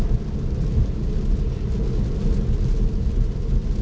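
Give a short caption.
Steady low rumble of tyre and road noise with rain, heard inside the cabin of a Tesla driving at about 40 mph on a wet road.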